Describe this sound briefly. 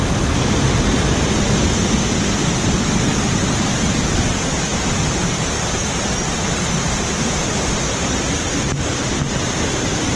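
Rushing water of a mountain stream, a steady loud rush with no breaks.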